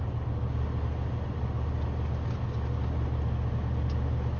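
Steady low rumble of a semi truck's idling diesel engine, heard from inside the cab, with a few faint clicks.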